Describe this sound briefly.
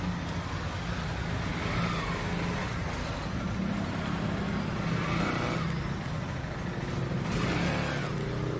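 Motorcycle engine heard from the rider's seat while riding, its pitch rising and falling as the bike accelerates, changes gear and slows, with other road traffic around it.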